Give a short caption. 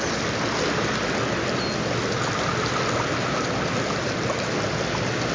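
Steady rushing of choppy river waves with wind on the microphone, over a faint, steady low hum that grows slightly louder as the bulk carrier approaches.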